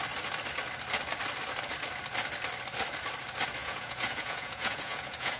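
Brother garter carriage running along a knitting machine's needle bed: a steady mechanical whir with many rapid clicks. It cuts off suddenly near the end as the carriage is stopped.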